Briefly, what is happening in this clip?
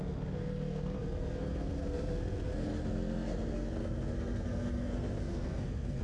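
Kawasaki Z400 parallel-twin engine on the move.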